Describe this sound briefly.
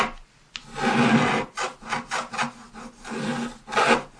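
Wooden stylus scratching the black coating off a scratch-art card in many quick, short strokes.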